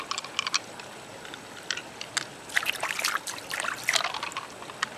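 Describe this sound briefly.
Wet squelching and sharp clicks from fingers working through the soft flesh of a large opened pearl mussel, over the steady trickle of shallow stream water.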